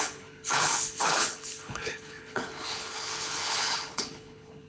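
Three short puffs of blown air, then a longer steady hiss of air lasting over a second.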